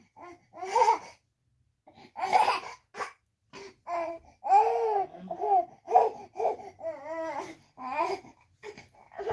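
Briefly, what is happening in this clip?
A toddler babbling and laughing in short, high-pitched bursts, with a few crying-like wails.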